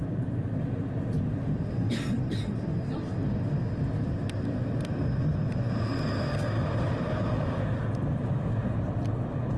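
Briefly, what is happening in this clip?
71-931M Vityaz-Moscow tram running along the line, heard from on board: a steady rumble of wheels on rails.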